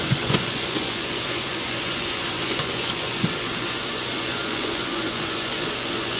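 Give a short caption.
A bowl of vegetables handled and set down in a guinea pig cage.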